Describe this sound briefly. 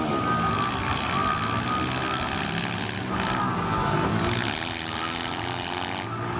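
Several four- and six-cylinder demolition-derby cars revving their engines, the pitch rising and falling as they drive about the arena.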